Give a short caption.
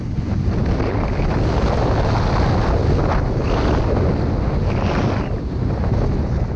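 Wind buffeting an action camera's microphone during a downhill ski run, a continuous rushing noise with skis sliding through soft snow.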